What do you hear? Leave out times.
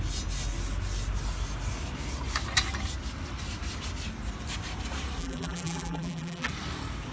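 Hand wet-sanding of an aluminum wheel rim with 240-grit sandpaper.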